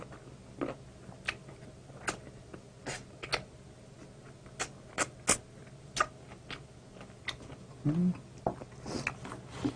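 Close-miked wet chewing and lip-smacking on a sauced barbecue chicken drumstick: irregular sharp mouth clicks, a few a second, with a short low vocal sound about seven and a half seconds in.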